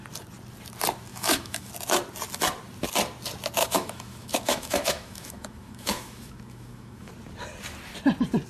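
Cardboard box's perforated tear strip being ripped open in short jerks by a dog pulling it with its teeth: about a dozen sharp tearing snaps.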